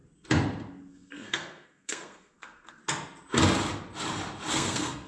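Hand work on parts: a few short scrapes and knocks, then a longer scraping stretch of about two seconds near the end.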